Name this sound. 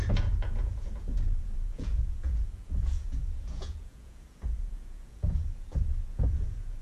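tools and parts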